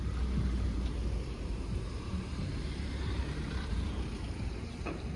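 Low, steady rumble of a car engine running close by, over street noise; it eases off toward the end.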